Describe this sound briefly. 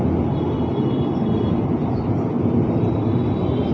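Steady low background noise, a constant hum and hiss with no speech.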